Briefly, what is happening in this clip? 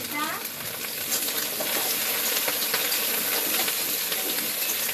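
Food frying in hot oil in a pan.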